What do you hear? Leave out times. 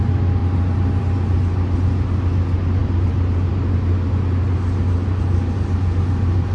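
Heavy diesel engines running with a steady, unbroken low drone.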